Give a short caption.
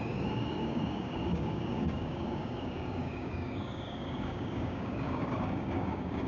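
Alstom Citadis trams on street-tram rails.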